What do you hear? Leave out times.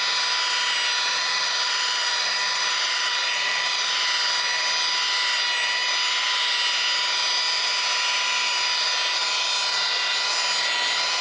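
Variable-speed rotary polisher running steadily at about 1400 RPM with a wool compounding pad cutting the paint: a steady motor whine with a high-pitched edge.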